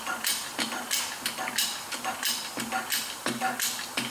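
Porta power hydraulic body jack being pumped: a regular metallic click or clack with each stroke, about every two-thirds of a second, with fainter clicks in between.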